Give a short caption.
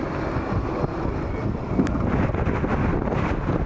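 Wind buffeting the microphone over the steady rush of water past the hull of a large classic sailing yacht heeled over and sailing fast.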